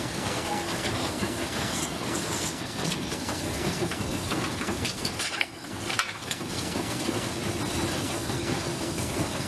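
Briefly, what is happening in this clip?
Steam locomotive running, heard from the footplate: a steady clatter and rumble of the engine and wheels on the rails.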